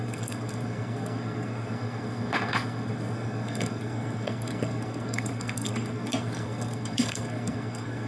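Coconut milk spooned into a stainless steel pot of vegetable stew and stirred in with a silicone spatula: a few light clicks and knocks of the utensils against the pot, the sharpest near the end, over a steady low hum.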